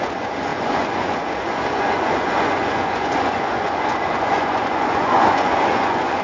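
Eurostar Italia high-speed train running at speed, heard from inside the passenger carriage: a steady rush and rumble of wheels, track and air, with a brief swell a little before the end.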